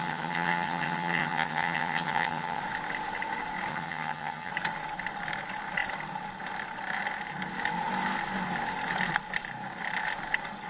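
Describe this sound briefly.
Off-road vehicle's engine running steadily at low trail speed on a rough dirt track, with occasional knocks and rattles from the bumps.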